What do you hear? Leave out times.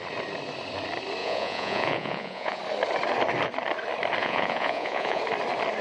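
Plarail toy train running along plastic track.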